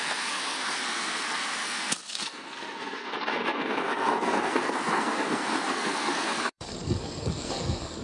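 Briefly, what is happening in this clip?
Heavy rain falling in a steady hiss during a thunderstorm.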